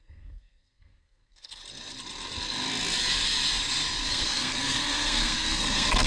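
Dirt bike engines start up abruptly about one and a half seconds in, and the noise builds quickly as the rider's bike accelerates away across rough grass with other dirt bikes running close by. There is a sharp knock near the end.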